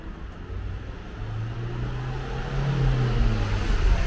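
A motor vehicle approaching along the street. Its engine hum and tyre noise grow steadily louder toward the end.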